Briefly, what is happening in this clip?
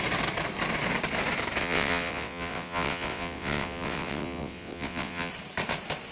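Kerala temple-festival fireworks barrage (vedikkettu): firecracker bangs packed so close together that they merge into one continuous crackle.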